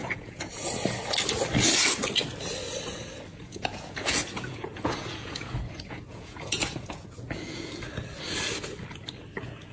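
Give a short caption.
Slurping plain wheat noodles (Xinjiang banmian) off chopsticks: a series of wet sucking slurps.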